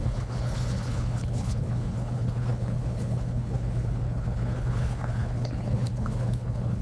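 A steady low hum with no speech, with a few faint ticks over it.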